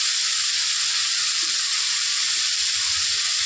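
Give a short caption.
Sliced onions, tomatoes and green chillies sizzling steadily in hot oil in an aluminium kadai.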